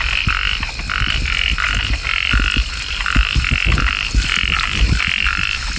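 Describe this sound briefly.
A chorus of small paddy-field frogs calling with rapid, repeated croaks.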